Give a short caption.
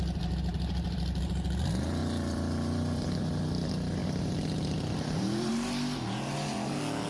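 Drag-racing engines running at the starting line.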